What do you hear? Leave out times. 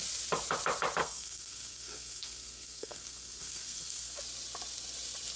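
Onions and vegetables sizzling in oil in a nonstick frying pan, a steady hiss, with a wooden spatula scraping and tapping against the pan in a few short bursts of stirring.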